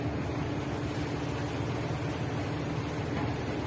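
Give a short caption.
Steady drone of a ship's engine under the rush of wind and heavy sea washing across the deck as the ship rolls.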